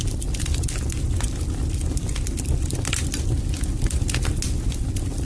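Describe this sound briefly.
Charcoal burner under a pot of dry-roasting maize flour crackling: scattered sharp ticks and crackles over a steady low rumble.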